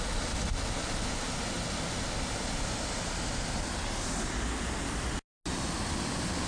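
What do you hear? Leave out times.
Steady rush of water pouring over a stone weir into a rocky stream.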